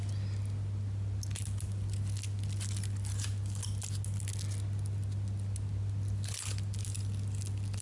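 Red protective plastic film being peeled off the watch's caseback: a series of short crackles and ticks, the loudest about six and a half seconds in, over a steady low hum.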